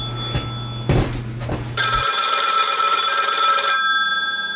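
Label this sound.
telephone bell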